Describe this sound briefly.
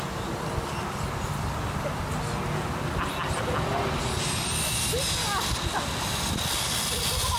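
Electric RC drag car on a Tamiya FF03 chassis running a pull.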